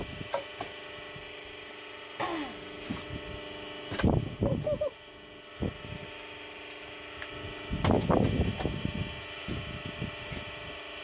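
Split firewood pieces clattering and knocking as they are thrown onto a woodpile, in several bursts of wooden knocks, over a steady motor hum.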